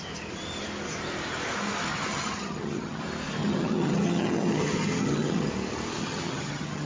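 A motor vehicle passes close by on the street. Its engine grows louder to a peak about halfway through, then fades away.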